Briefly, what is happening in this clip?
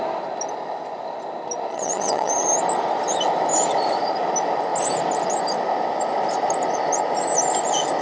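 A radio-controlled model crawler dozer grinds along and gives off repeated high-pitched, wavering squeals from its tracks and running gear as it crawls off the trailer.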